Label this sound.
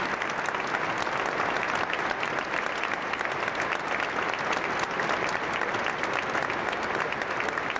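applause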